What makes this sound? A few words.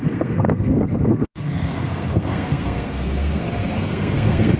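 traffic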